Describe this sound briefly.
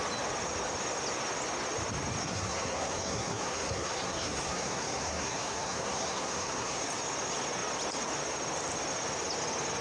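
Steady, high-pitched insect trill.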